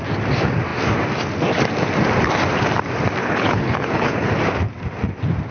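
Strong gale-force wind of about 17 metres per second blasting the microphone: a loud, rushing noise that rises and falls in gusts and eases briefly about four and a half seconds in.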